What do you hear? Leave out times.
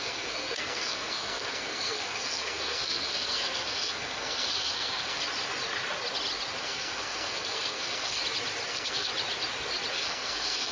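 Steady hiss of rain falling on a flooded rice paddy. Scattered short high-pitched chirps run through it.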